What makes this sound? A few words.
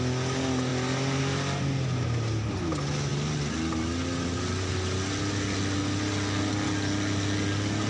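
vehicle engine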